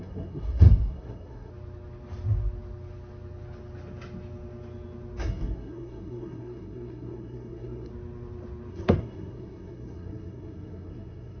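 A steady low hum with a few dull thumps, the loudest about half a second in, and a sharp click about eight and a half seconds in.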